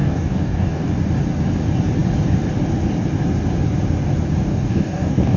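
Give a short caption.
Steady low drone of a boat's engine mixed with wind and water noise as the boat crosses choppy water, with a few brief louder thuds.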